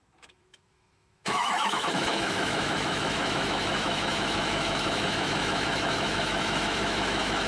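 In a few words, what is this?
diesel engine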